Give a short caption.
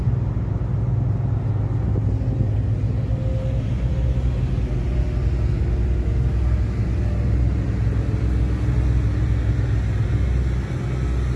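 Diesel engines of asphalt-paving machinery running: a steady, deep engine drone from the paver, its tipper truck and a road roller.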